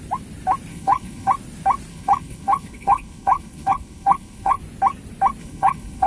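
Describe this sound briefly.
White-breasted waterhen calls.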